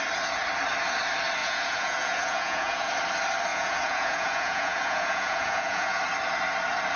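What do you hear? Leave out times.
Steady, loud hiss of steam escaping from the standing LNER A4 Pacific steam locomotive 60007 Sir Nigel Gresley.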